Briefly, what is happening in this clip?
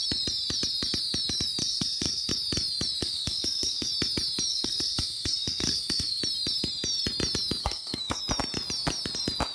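A firework going off continuously: a dense stream of crackling pops with many overlapping whistles, each falling in pitch.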